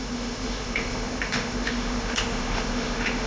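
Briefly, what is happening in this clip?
Chewing close to the microphone: irregular soft crunches and mouth clicks from a firm bar of pressed hemp seed meal and honey.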